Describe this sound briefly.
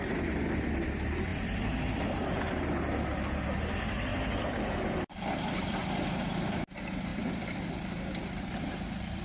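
New Holland crawler dozer's diesel engine running with a steady drone, broken by a few abrupt cuts.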